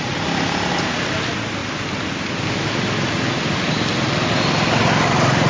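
Steady outdoor background noise: a low rumble with hiss and no distinct events, growing a little louder about four and a half seconds in.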